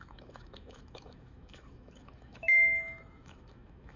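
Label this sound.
dog chewing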